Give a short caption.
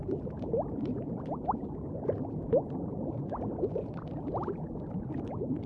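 Steady bubbling of liquid: many quick rising plops over a low churning wash, with the occasional sharper pop.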